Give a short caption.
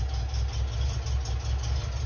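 1973 Datsun 510's inline four-cylinder engine, still on its carburettors and original distributor ignition, starting and running steadily at idle.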